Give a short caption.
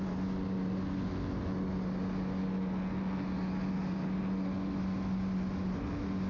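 Model airplane's single-cylinder engine and propeller running steadily in flight, heard from a camera mounted on the plane, with wind rushing over the microphone.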